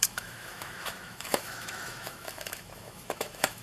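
Light handling noise of paper notebook inserts and a leather notebook cover being moved and fitted, with a few sharp clicks and taps spread through.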